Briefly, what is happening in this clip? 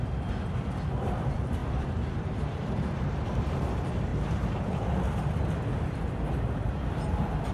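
Freight train rolling past: a steady low rumble of wheels and cars on the rails.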